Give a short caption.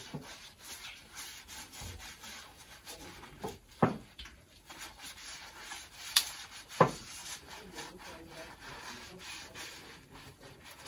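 A soaped sponge scrubbing skin, a faint steady rubbing, with a few short sharp clicks scattered through it.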